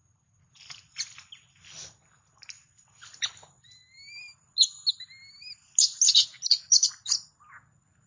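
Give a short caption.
Newborn long-tailed macaque squeaking: many short, high, rising chirps, often in quick clusters, the calls of a hungry infant trying to nurse.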